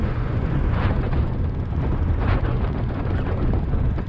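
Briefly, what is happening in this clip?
Single-cylinder motorcycle at road speed, engine running under a steady rush of wind on the microphone.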